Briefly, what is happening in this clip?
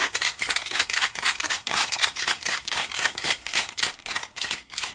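Ice cubes rattling in a cocktail shaker as a gin tiki drink is shaken rapidly and steadily with ice: a fast, even clatter of knocks.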